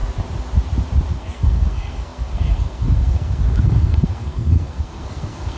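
Low, gusty rumble of wind on the microphone with irregular thumps, and a few faint bird chirps around two seconds in.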